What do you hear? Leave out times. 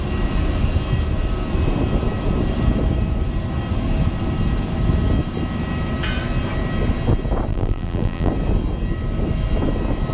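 Airport apron noise: a steady high whine of aircraft machinery over a loud, low rumble.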